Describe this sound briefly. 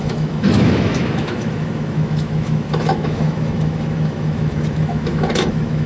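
Parked semi truck's diesel engine idling, a steady low pulsing hum with light ticking.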